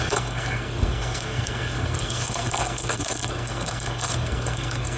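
Hard plastic clicking and clattering as a Megabass S-crank square-bill crankbait and its plastic box are handled. There are a few scattered clicks, then a quick flurry of them about two and a half to three and a half seconds in.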